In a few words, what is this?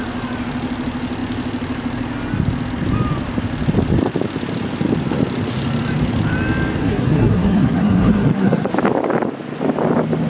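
vehicle engine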